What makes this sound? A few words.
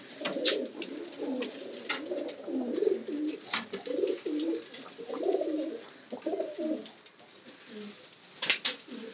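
pigeon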